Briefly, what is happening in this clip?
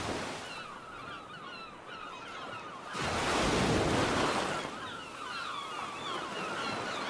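A flock of birds calling faintly throughout, many short overlapping calls.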